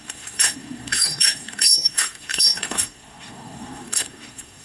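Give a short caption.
Zippo windproof lighter with a steel insert being flicked open and snapped shut again and again: a series of sharp metallic clicks and clacks, some with a brief high ring.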